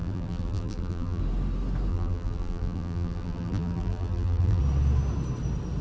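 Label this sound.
bus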